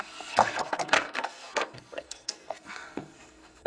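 Plastic anatomical skull models being handled: a run of short clicks, knocks and rubbing, busiest in the first second and a half and thinning out toward the end.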